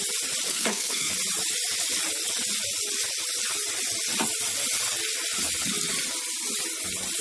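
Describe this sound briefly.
Spatula stirring cooked potato and kohlrabi pieces in a nonstick kadai over a steady sizzling hiss.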